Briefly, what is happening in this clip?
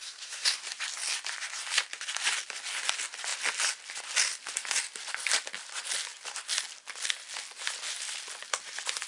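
Yellow padded paper mailer being torn open by hand, a continuous stream of paper crinkling and tearing crackles as the envelope is pulled apart.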